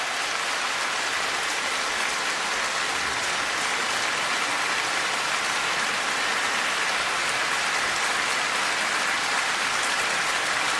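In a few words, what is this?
audience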